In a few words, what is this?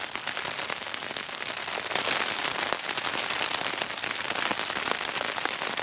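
rain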